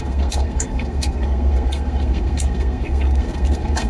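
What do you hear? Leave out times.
Close-up chewing of a mouthful of rice and vegetable tuna.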